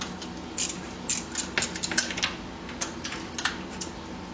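Irregular metallic clicks and clinks of a ratchet and spark plug socket being worked onto and turning the spark plugs of a Polaris RZR engine, loosening the old plugs.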